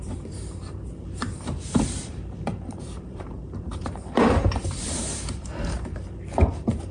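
Plastic lower cover panel and its insulation being handled and fitted under the front of a dishwasher: scattered faint clicks and rubbing, a sharp knock about four seconds in with a short rustle after it, then two more sharp clicks near the end.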